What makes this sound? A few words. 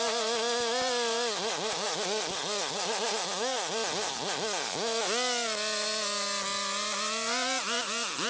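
power tool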